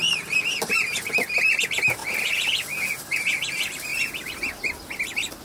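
A group of goslings peeping, many short high chirps in quick overlapping succession, thinning out near the end.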